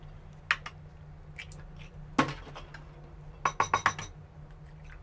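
Chicken eggs being cracked one after another: a few sharp taps of shell against a hard edge, with a quick run of clicks and clinks about two-thirds of the way through. A faint steady hum lies underneath.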